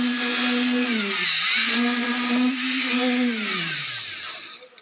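Electric concrete poker vibrator running with a steady hum. Its pitch sags briefly about a second in, recovers, then slides down and dies away as the motor winds down.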